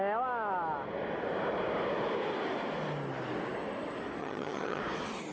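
Single-engine crop-spraying plane flying low overhead, its engine and propeller giving a steady, loud noise whose pitch drops about midway as it passes, then fading near the end.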